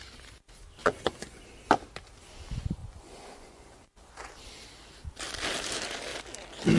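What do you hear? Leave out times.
Scattered knocks, clicks and scraping from hand work spreading black bagged mulch.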